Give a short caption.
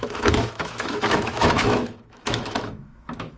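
Small plastic model-kit parts and their packaging being handled and worked loose.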